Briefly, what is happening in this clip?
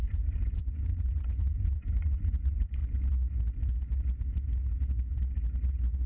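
Loud, steady low rumble of wind buffeting the microphone of a camera travelling quickly along a paved path, mixed with the noise of wheels rolling over the surface.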